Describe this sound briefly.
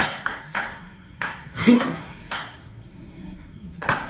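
Table tennis ball clicking off the bats and the table in a rally.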